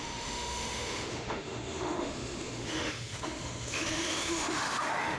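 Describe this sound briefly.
Custom six-wheel RC car with a brushless motor driving toward the microphone.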